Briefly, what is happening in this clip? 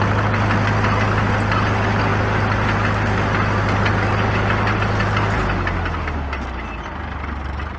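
1949 Caterpillar D2 crawler's four-cylinder diesel engine running steadily as it drives.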